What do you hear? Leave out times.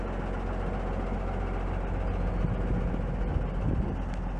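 Cummins NTC 14-litre inline-six diesel engine of a Freightliner FC60 dump truck idling steadily.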